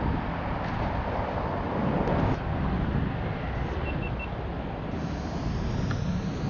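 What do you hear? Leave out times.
Steady low rumble and hiss of outdoor background noise.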